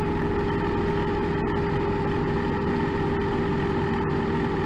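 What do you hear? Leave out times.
V-twin cruiser motorcycle engine running at a steady cruising speed, heard from the rider's seat with wind and road noise.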